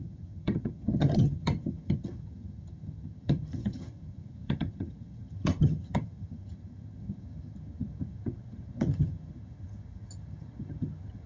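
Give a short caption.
Hand-lever bench shear cutting sheet copper: irregular clusters of sharp metallic clacks and knocks as the blade bites and the lever moves.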